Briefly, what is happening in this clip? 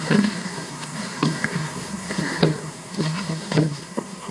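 Hand screwdriver tightening the bottom screw of a wall-mounted plastic cable box.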